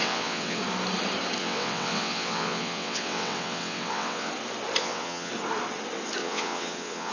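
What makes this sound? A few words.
rowing machine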